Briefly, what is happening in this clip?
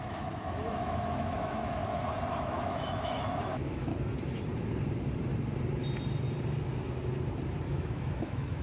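Busy street ambience with motor traffic rumbling steadily.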